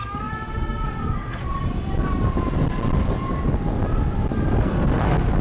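A siren sounding one long wail that rises at first, then slowly falls and fades out about three and a half seconds in. From about one and a half seconds in, wind buffeting the microphone and road rumble grow louder as the scooter speeds up.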